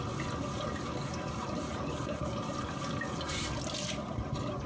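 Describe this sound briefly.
Bidet tap running in a steady stream into the bowl.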